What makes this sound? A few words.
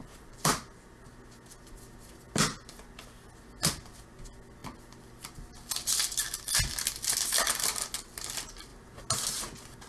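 card pack wrapper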